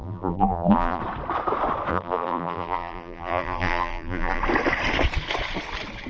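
Muffled gurgling water, then water splashing as a hooked fish thrashes at the surface and is scooped into a landing net, busiest from about three seconds in.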